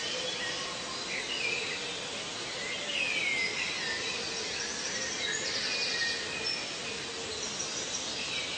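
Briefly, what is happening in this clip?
Forest ambience: many birds calling and chirping over a steady background hiss.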